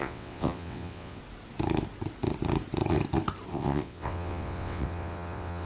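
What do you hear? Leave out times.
English bulldog snuffling and eating a treat from a hand.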